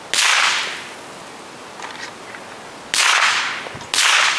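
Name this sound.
gunshot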